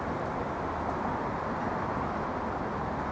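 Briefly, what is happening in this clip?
Steady city road-traffic noise: a continuous, even rumble of passing cars, buses and trucks with no single event standing out.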